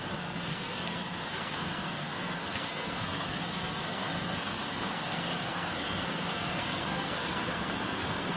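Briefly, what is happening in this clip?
Small plot combine running while it cuts and threshes barley: a steady engine and machinery noise that grows gradually louder as the machine comes closer.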